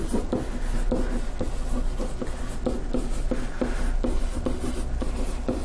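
Stylus writing on a tablet screen: irregular light taps and scratches, several a second, as handwritten letters are formed.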